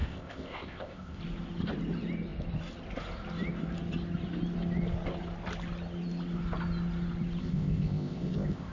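A boat motor humming at a steady low pitch, becoming stronger about three seconds in, over a low rumble of wind and water.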